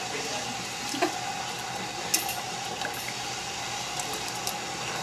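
A spoon stirring sliced bamboo shoots in water in a stainless steel pot: faint wet squishing with a couple of light taps, over a steady low hum.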